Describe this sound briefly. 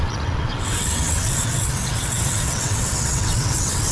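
Aerosol spray-paint can hissing in two bursts as an outline is sprayed onto a brick wall.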